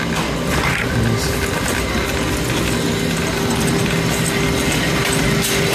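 Shopping cart rolling along a store floor, its wheels and basket rattling, over a steady mechanical hum. There are a few sharp clicks about a second in and again near the end.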